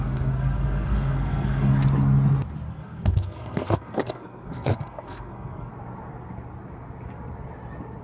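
A steady low vehicle engine hum runs and cuts off suddenly about two and a half seconds in. Then a few sharp knocks of a phone being handled follow close together over faint background noise.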